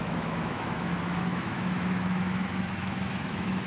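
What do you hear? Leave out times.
Street traffic: motor vehicle engines running and passing.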